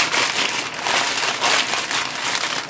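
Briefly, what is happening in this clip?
Clear plastic packaging crinkling and crackling as small plastic bags of diamond-painting drills are pushed back into a plastic sleeve by hand.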